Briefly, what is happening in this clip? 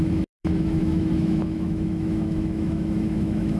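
Steady jet airliner cabin noise in flight: engine and air rumble with a constant hum heard through the cabin.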